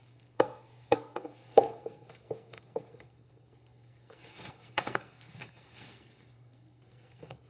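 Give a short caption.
Several sharp clicks and knocks of wood and metal as a hand saw is handled and secured in a wooden wall-mounted saw holder.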